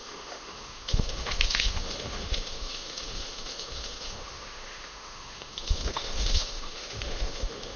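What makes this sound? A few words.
water tap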